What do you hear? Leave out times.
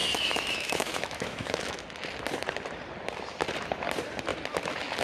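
Fireworks going off in quick, dense succession: a constant crackle of bangs and firecrackers.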